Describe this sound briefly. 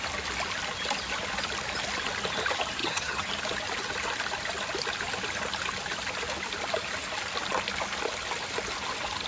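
Shallow river water running steadily over and between rocks, with a few sharp clicks.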